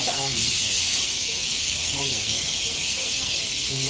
Fuyang Eco Park, 大安區, 台北市 - at the park entrance
at the park entrance, Cicadas cry, Footsteps, Pebbles on the ground
Zoom H2n MS+XY